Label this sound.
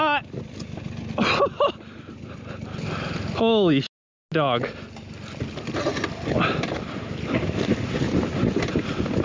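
dirt bike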